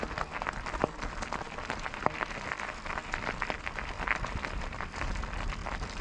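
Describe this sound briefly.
Bicycle tyres rolling over a gravel grade: a continuous dense crackle of crunching stones.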